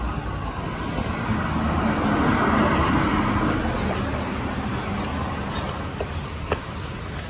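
A road vehicle passing by: an even rush of noise that swells to its loudest about two and a half seconds in and slowly fades, over a steady low rumble.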